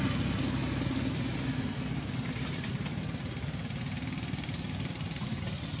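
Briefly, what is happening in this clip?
Steady low hum of an engine running, with a few faint clicks over it.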